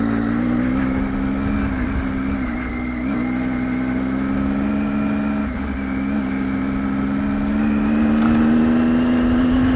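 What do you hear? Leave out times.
Triumph Tiger 800 XCx's three-cylinder engine running at low, steady revs as the motorcycle rides a gravel dirt road, its pitch wavering slightly with small throttle changes.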